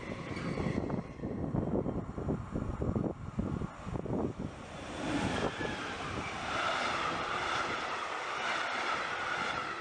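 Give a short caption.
Trains passing on an electrified line.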